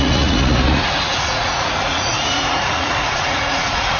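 Steady crowd noise from a packed college football stadium, dropping in level about a second in.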